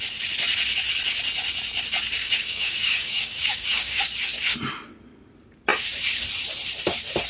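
2500-grit sandpaper on a block rubbed in rapid back-and-forth strokes over the steel bevel of a carving axe: the last, finest grit of hand-sharpening the edge. The strokes stop about four and a half seconds in and start again, less evenly, a moment later.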